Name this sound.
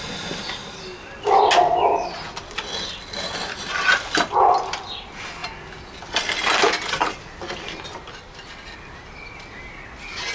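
kiln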